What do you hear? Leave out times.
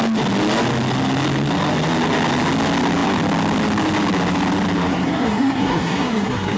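Engines of demolition-derby minivans, trucks and SUVs running and revving, their pitch rising and falling as they accelerate across the arena.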